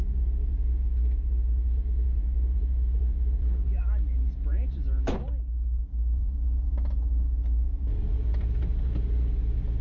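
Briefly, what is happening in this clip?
A Chevy truck's 6.0 LS V8 pulling through snow, with a steady low rumble.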